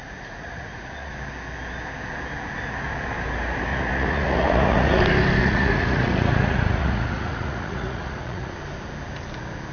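Motor scooter passing close by: its engine grows louder, peaks about halfway through, then fades as it rides away.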